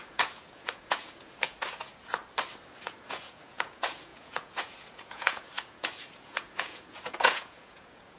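Tarot cards being shuffled by hand: a steady run of short, crisp slaps, about two to three a second, that stops about three-quarters of the way through, with one last snap near the end.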